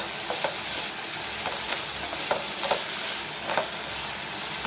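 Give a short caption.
Diced potatoes frying in oil in a non-stick pan, a steady sizzle, while a wooden spatula stirs them with repeated short scrapes and knocks against the pan.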